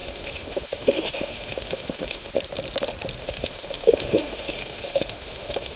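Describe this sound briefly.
Muffled water noise picked up through an underwater camera.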